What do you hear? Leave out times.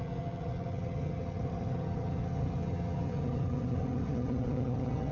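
Toyota Mark X V6 engine at full throttle, heard from inside the cabin.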